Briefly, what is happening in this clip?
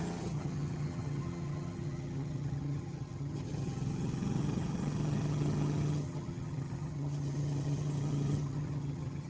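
Honda Transalp XL650V's V-twin engine under way, its note repeatedly rising as it accelerates and dropping back at each of several gearchanges and throttle lifts, with wind rush on the microphone.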